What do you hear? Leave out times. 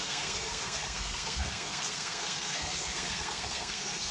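Steady rushing, hissing noise.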